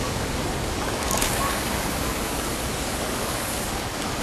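Steady rushing noise of wind and surf, with one brief click a little over a second in.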